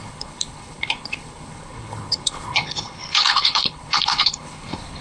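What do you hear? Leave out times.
A few scattered light clicks.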